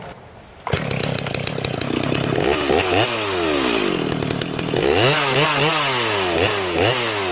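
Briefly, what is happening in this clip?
Muffler-modified Stihl MS290 converted to an MS390 with an aftermarket engine, a two-stroke chainsaw.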